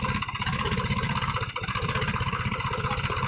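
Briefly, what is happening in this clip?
Mahindra B275 DI tractor's three-cylinder diesel engine running hard under load, labouring to drag a sand-laden trolley out of soft sand where it is bogged down.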